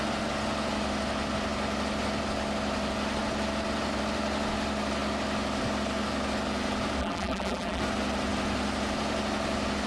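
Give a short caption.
Engine of a 1951 International truck running steadily at idle.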